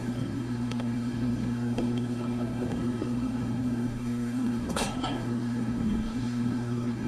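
Hand crank of a cast-iron tilting angle table being turned, its worm gear tilting the table top, giving light scattered metallic clicks with a brighter clink about four and a half seconds in. A steady low hum runs underneath.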